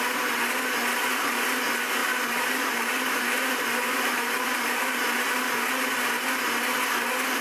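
Blendtec Total Blender's 3 hp direct-drive motor running its preset whole juice cycle, blending carrots, water and ice into juice in the square jar: a steady whir with a constant hum.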